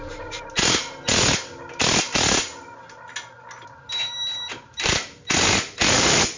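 Ryobi cordless impact wrench running in a series of short rattling bursts, about seven of them, as it runs in the coilover strut-to-knuckle bolts.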